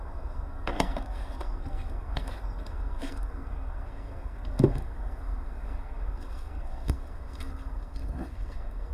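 Scattered light clicks and taps from handling a plastic salad dressing bottle and its cap and a fork against a plate of salad, with one louder knock about four and a half seconds in, over a steady low hum.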